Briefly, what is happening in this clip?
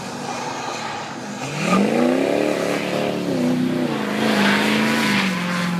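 A Ford F-250 diesel pickup and a Mustang launching from a drag strip start line.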